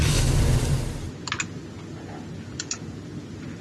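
Two quick double clicks at a computer, about a second and a third apart, with near silence between them.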